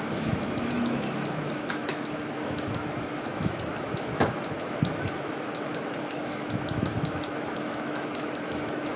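Light, irregular ticking of one paintbrush being tapped against another brush's handle, spattering paint specks onto the painting, with a few sharper knocks. A faint steady hum underneath.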